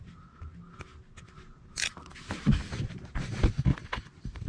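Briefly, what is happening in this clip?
Hands handling a small plastic footwell lamp and its wire lead under a car seat.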